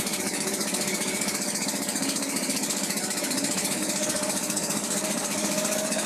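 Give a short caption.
Boat engine running steadily with a fast, even chugging pulse that does not change.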